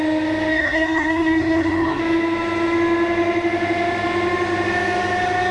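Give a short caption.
Class 319 electric multiple unit's DC traction motors whining as the train accelerates, several tones climbing slowly and evenly in pitch together, heard from inside the carriage.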